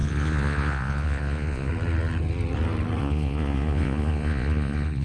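Wind rumbling on the microphone, with a distant off-road vehicle's engine running hard, its pitch rising and falling.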